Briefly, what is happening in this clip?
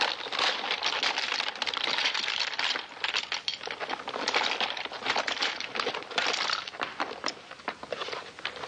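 Two people rummaging through a purse and a wallet or bag: rustling, crinkling paper and small objects being handled, with many small irregular clicks and knocks.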